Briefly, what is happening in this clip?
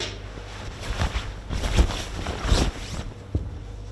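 Foley footsteps.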